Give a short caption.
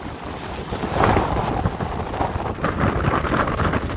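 Storm wind gusting, buffeting the microphone with a heavy rumble and rushing through the trees and hedges.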